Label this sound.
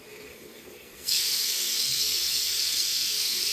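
hiss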